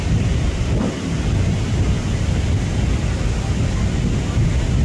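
Loud, steady low rumbling noise with no rhythm or pitch.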